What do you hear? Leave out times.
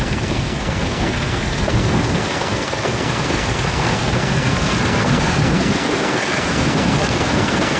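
Speedboat under way: heavy wind buffeting the microphone over the rush of water along the hull, a dense, fluctuating rumble.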